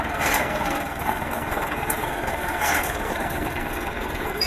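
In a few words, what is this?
tractor engine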